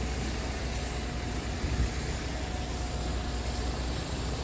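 Scania R tractor unit's diesel engine idling with a steady low hum.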